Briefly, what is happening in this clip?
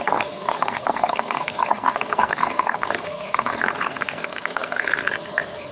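Wild animal calls.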